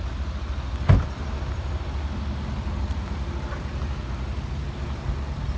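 Hyundai Veloster engine idling steadily with a low hum, with a single loud thump about a second in as a car door shuts, and a lighter knock near the end.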